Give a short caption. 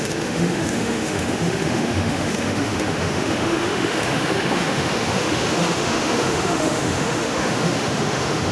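Shallow stream running over rock ledges and small cascades, a steady rush of water with a few faint clicks.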